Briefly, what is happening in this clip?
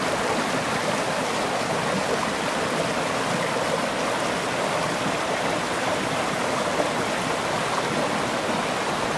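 Steady rush of a small two-tier waterfall, about 7 m high, pouring into its pool: an even, unbroken sound of falling water.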